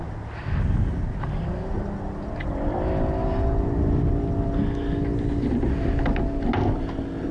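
A boat motor rises in pitch about two and a half seconds in, then runs at a steady pitch over a low rumble. A single sharp knock sounds near the end.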